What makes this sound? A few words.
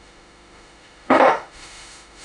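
glass bowl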